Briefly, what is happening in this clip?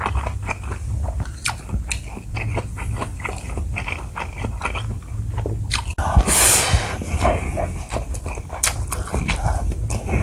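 A person chewing mouthfuls of rice and tofu from doenjang stew, a steady run of small wet mouth clicks and crunches.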